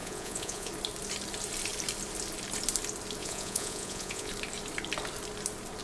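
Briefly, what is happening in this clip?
Beer-battered fish pieces sizzling in very hot oil in a frying pan, a steady hiss full of small pops and crackles. The steady hum of a stove exhaust fan runs underneath.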